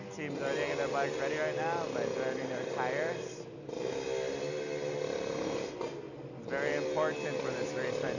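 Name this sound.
motorcycle engine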